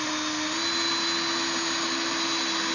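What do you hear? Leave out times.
Cordless drill with a small bit running steadily at one pitch, drilling out the burr side of a copper rivet in a stirrup leather.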